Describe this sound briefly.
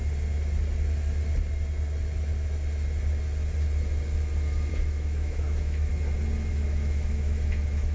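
Alexander Dennis Enviro400 MMC double-decker bus's diesel engine under way, a heavy steady low drone and rumble.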